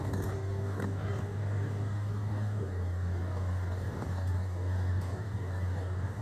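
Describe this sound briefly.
Double-decker bus running on the road, heard from inside the cabin: a steady engine and road noise with a strong low hum that steps up and down in pitch a few times.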